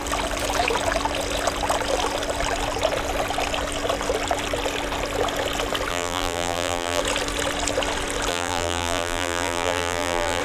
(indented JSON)
{
  "title": "Funkhaus Nalepastr., Berlin - fountain",
  "date": "2013-06-22 10:30:00",
  "description": "fountain at Funkhaus Nalepastr.\n(SD702 Audio Technica BP4025)",
  "latitude": "52.48",
  "longitude": "13.50",
  "altitude": "35",
  "timezone": "Europe/Berlin"
}